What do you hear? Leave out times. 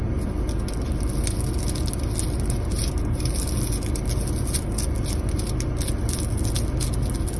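Light crackling and rustling of a filled paper cone being handled between the fingers, over a steady low rumble of the car cabin.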